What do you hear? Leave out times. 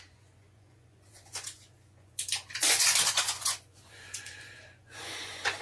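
Plastic clicks and taps from handling an HJ808 RC boat's pistol-grip transmitter, irregular and spread out.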